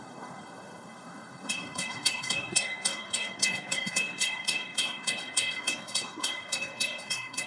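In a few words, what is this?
crossing bell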